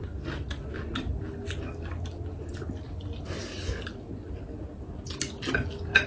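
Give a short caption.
Two people eating with their hands: chewing, with lip smacks and scattered short clicks of fingers and food against plates.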